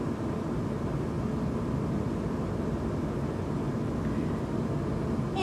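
Steady low background hum and hiss of room tone, even throughout with no distinct events; the lipstick gliding over the lips is not distinctly heard.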